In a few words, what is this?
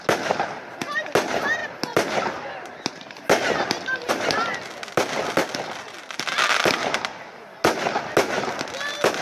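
fireworks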